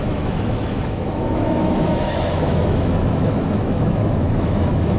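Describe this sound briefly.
John Deere 7530 tractor's six-cylinder diesel engine running steadily under load, heard inside the cab while it pushes a front snowplow through deep snow.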